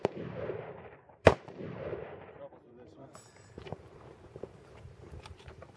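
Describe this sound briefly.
AR-15 rifle firing a long string of single shots at an uneven pace, each crack trailed by a short echo.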